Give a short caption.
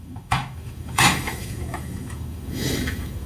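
A few light clicks and taps from a small die-cast model pickup truck and its tailgate being worked by hand.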